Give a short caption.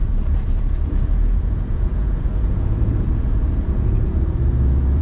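Road and engine noise inside a moving car's cabin: a steady low drone, with a few faint clicks and rustles.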